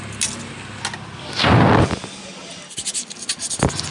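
A utility knife slicing through a polyfoam sheet along a steel ruler: one loud scraping cut about halfway through, lasting about half a second. A sharp click comes just before the end.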